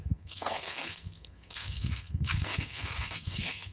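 Footsteps crunching through dry fallen leaves on grass, in two stretches of walking with soft thuds under the crackle.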